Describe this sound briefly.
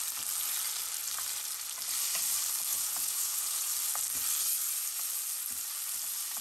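Onions, tomatoes and curry leaves frying in oil in a steel pan, sizzling steadily while stirred with a wooden spoon.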